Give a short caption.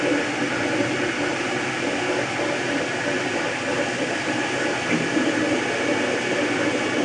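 MakerBot Replicator 2 3D printer running a print: a steady mechanical whir from its cooling fans and the stepper motors driving the print head, with a few faint high tones.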